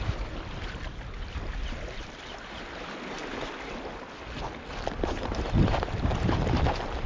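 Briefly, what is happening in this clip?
Wind buffeting the microphone in gusts over the sea washing against the shore rocks.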